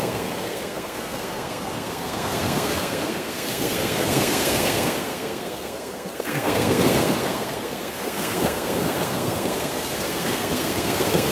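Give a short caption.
Wind buffeting the microphone.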